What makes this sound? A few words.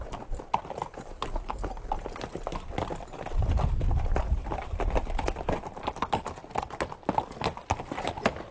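mule hooves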